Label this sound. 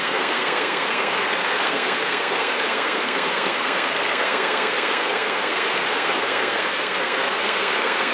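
rushing ambience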